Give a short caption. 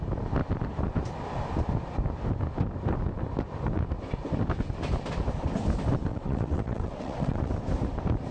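Moving passenger express coach of the Rajdhani Express, heard from its open doorway: a steady rumble of wheels on rail with many rapid clicks over joints and points, mixed with wind.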